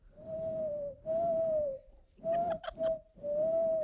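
A person imitating a bird call with the mouth into a microphone, answering a rival bird-call imitator. It is a run of about six whistled notes held at one steady pitch, long ones and a few short ones in quick succession, with breath audible under them.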